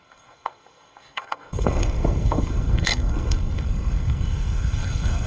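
Spinning fishing reel being cranked, its gears clicking and ticking, with one sharper click about three seconds in. It starts after a near-silent second and a half, over a steady low rush of outdoor noise.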